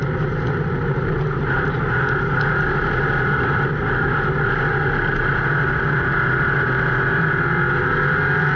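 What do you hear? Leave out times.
Ford Crown Victoria's V8 engine at racing speed, heard loud from inside the car's cabin, running hard and steady with its pitch dipping and rising slightly.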